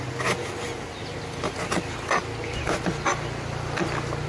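Chef's knife chopping onion on a plastic cutting board: a handful of short, sharp knocks of the blade striking the board at an uneven pace.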